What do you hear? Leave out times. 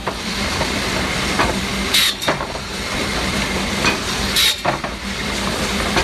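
Motor-driven circular saw for cutting bamboo running with a steady hum and whir.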